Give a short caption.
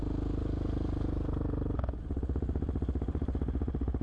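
Single-cylinder four-stroke sport-quad engine running under throttle on a dirt trail, its pitch rising and falling with the throttle. Frequent clattering knocks from the machine and debris run through it.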